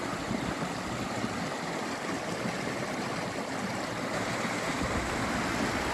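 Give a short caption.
Mountain stream rushing over rocks in a small cascade into a pool: a steady rush of water, with a few low rumbles coming and going.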